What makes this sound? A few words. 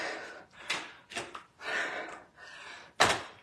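breathing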